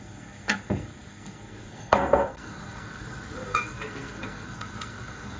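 Cubes of bread dropped by hand into a stone-coated frying pan with a little oil: two light knocks, a louder clatter about one and a half seconds in, then a few soft taps.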